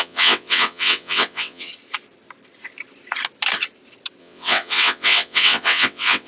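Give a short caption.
A deck of tarot cards being shuffled in the hands: quick runs of crisp card clicks and flicks, coming in bursts with short pauses between.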